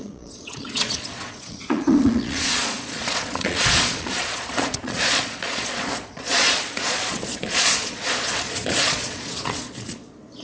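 A hand mixing crumbly, moistened semolina-and-flour dough in a plastic bowl: irregular rustling, scraping swishes as the mixture is rubbed and pressed against the bowl.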